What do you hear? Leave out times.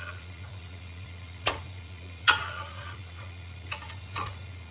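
A handful of scattered short clicks and taps from a metal spatula against a nonstick frying pan as a pancake is lifted and turned.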